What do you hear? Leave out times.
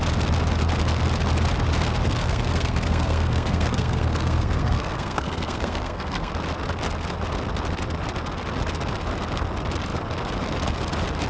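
Aeronca Chief's light-aircraft piston engine and propeller running with the plane rolling on the ground, a steady low engine tone under a rushing noise.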